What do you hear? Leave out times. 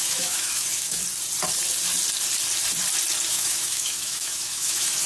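Sliced onions sizzling steadily in about a cup of hot oil in a metal frying pan, with a spatula scraping and clicking against the pan as they are stirred. They are being fried down until they turn reddish-brown.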